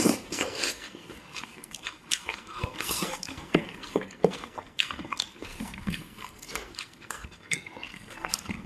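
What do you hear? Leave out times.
Close-miked eating sounds: chewing, lip-smacking and slurping of tteokbokki and fried chicken, with chopsticks clicking against plates.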